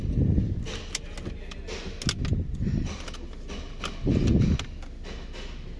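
Hands working on plastic dashboard trim and wiring connectors: scattered sharp clicks and knocks, with several dull low thumps, the loudest about three quarters of the way through.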